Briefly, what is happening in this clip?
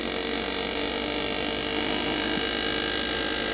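Power-assisted engraving handpiece buzzing steadily as its graver cuts into a pewter chalice.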